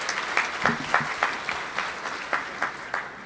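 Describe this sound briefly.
Audience applauding, with several sharp individual claps standing out over the general clapping.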